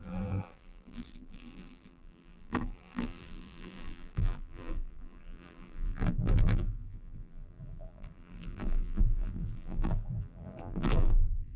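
Knocks and clunks of a camper van's side door or window being worked from inside, while a noodle cup is drained out of it. There are two loud thumps, one past the middle and a heavier one near the end.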